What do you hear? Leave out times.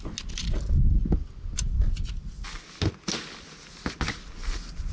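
Truck-bed tent fabric rustling and crinkling loudly as the tent is unrolled and spread over the pickup bed.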